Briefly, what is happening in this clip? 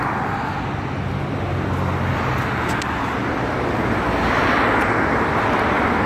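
Road traffic noise: a steady rush of passing vehicles that slowly swells and fades.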